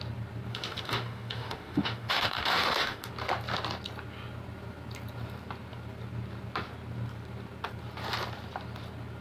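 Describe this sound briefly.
Close-up eating sounds of a soft chocolate bread roll: small wet mouth clicks and chewing.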